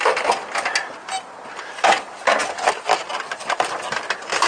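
Irregular knocks, clicks and rustling from tools and tarp being handled, with the sharpest knock about two seconds in.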